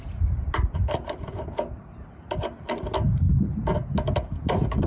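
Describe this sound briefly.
Steel pliers gripping, clicking and scraping on the metal terminal screws and bolts of a hot water system's heating element: a long run of irregular sharp clicks over a low rumble.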